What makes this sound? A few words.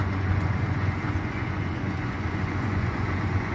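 vehicle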